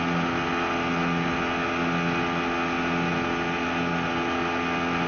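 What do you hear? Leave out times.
Outboard motor running steadily at speed.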